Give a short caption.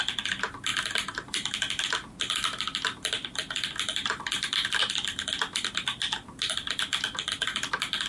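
Continuous typing on a Canoe Gen2 custom mechanical keyboard with an aluminium plate, lubed and filmed Alpaca linear switches and GMK ABS keycaps.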